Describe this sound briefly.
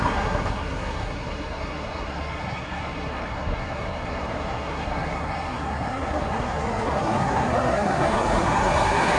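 Shuttle buses driving past: a steady low engine hum with two louder passes, each swelling up and fading away.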